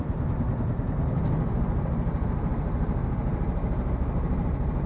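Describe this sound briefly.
Honda Africa Twin's parallel-twin motorcycle engine running steadily on the move, a constant drone under a noisy hiss of road and wind.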